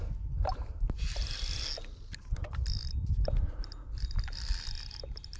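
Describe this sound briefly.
Fishing reel being cranked in spurts to bring in a hard-pulling hooked bass, its gears clicking and whirring.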